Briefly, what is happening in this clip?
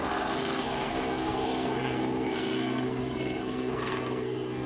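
Robinson R44 Raven II helicopter, with its six-cylinder Lycoming piston engine and two-blade rotor, taking off and flying past.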